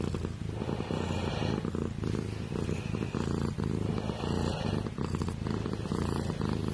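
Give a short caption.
A domestic cat purring steadily and close up while being stroked under the chin.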